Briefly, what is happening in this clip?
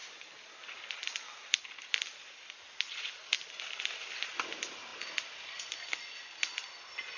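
Small wood-twig fire crackling quietly, with scattered sharp pops and snaps, along with the light rustle and snap of leaves and twigs being handled beside it.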